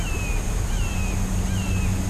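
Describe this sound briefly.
A bird calling faintly.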